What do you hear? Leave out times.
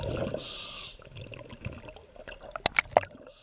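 Underwater sound heard through a GoPro housing: bursts of bubbling and gurgling from scuba divers' exhaled air.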